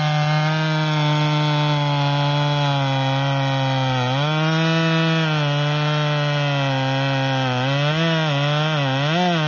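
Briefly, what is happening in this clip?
Ported Husqvarna 395XP two-stroke chainsaw cutting through a large elm log at full throttle, its engine note dipping and wavering under load late in the cut.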